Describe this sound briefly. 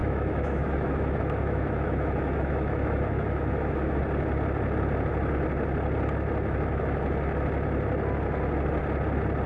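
Diesel engines of semi trucks pulling livestock trailers, running steadily at low speed or idle.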